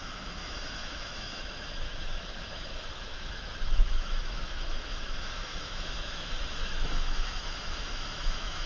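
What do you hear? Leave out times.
Waterfall pouring into a rock pool, a steady rush of falling water.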